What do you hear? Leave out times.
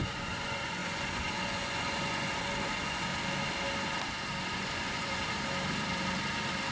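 Large six-rotor agricultural spraying drone with 75 cm propellers running its motors on the ground before takeoff.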